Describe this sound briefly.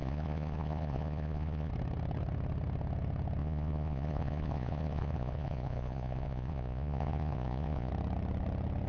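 Harley-Davidson Sport Glide's Milwaukee-Eight 107 V-twin under way through Screamin' Eagle Street Cannon mufflers, a deep steady rumble.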